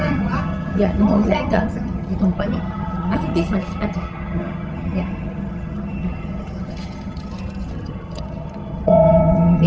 playing a gong in a shop in the Chinese culture center, Calgary